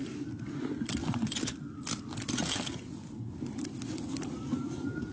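Steel handcuffs clinking and ratcheting shut in a run of sharp clicks as they are locked onto a suspect's wrists, over rustling of clothing against the body-worn camera. A faint siren starts rising near the end.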